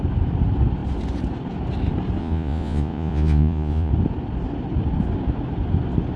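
Steady low background rumble, with a few short faint ticks about one, two and a half and three and a half seconds in.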